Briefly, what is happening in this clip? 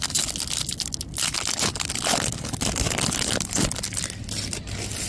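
Baseball trading cards being handled.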